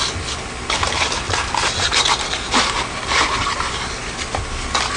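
Thin cardboard packaging handled and opened by hand: an inner card box drawn out and turned over, with irregular soft rubs, scrapes and small taps of card.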